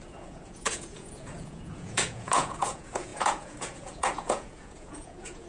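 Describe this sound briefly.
Small clear plastic snap-lid box being handled.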